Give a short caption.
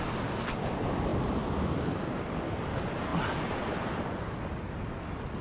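Surf washing and fizzing over a shallow rock reef flat, a steady rush of water, with wind buffeting the microphone.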